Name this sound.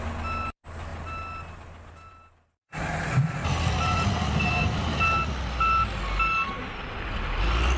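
reversing alarm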